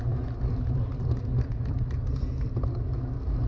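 Loud, steady low rumble with scattered short clicks and rattles, the wind-buffeted, jolting noise of riding on a mountain bike.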